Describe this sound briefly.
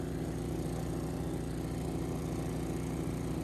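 John Deere TRS24 snowblower's engine running steadily under load as the machine throws snow out of its chute.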